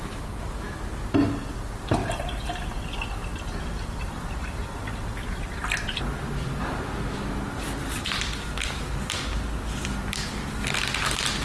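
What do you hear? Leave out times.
Water poured in a stream, a longer pour and later a short pour into a metal flask, among sharp clicks and knocks as a glass kettle, the flask and a drinking glass are handled and set down on a countertop.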